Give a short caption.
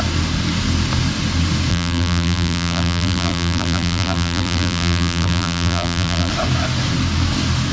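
Minced pork with shiitake mushrooms and onion frying steadily in a wok as it is stirred with wooden chopsticks, with light clicks of the chopsticks against the pan. A steady low hum runs underneath.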